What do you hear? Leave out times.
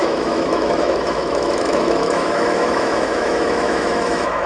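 Motorcycle engine running, from a Harley-Davidson promotional video's soundtrack heard through a conference room's speakers.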